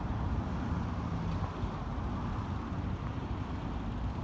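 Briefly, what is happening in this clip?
Steady outdoor noise of city traffic, with a low rumble of wind on the microphone.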